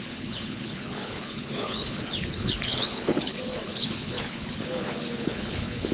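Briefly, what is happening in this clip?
Wild birds singing.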